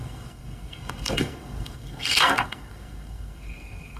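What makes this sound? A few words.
sticker sheet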